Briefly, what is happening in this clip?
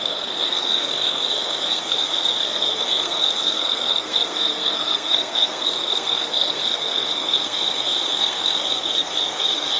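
Crickets chirping in a steady, rapidly pulsing high trill that goes on without a break.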